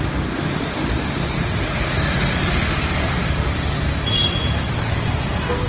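City street traffic: a steady rumble of passing cars and motorbikes, with a couple of brief beeps near the end.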